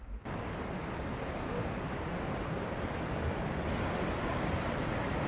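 Steady rushing of a waterfall, Bow Falls on the Bow River, cutting in suddenly under half a second in.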